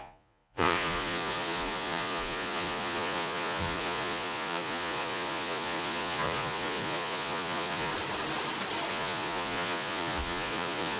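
Food processor motor switching on about half a second in and running steadily, puréeing roasted squash with water.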